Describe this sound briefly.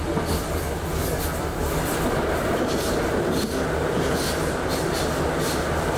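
Hamburg U-Bahn train running along the line, heard from the driver's cab: a steady low hum under rail noise, with clicks of the wheels over the track.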